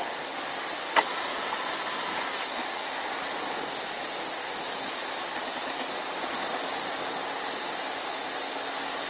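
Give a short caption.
JCB JS205SC crawler excavator's diesel engine and hydraulics running steadily while it digs, a continuous even hum.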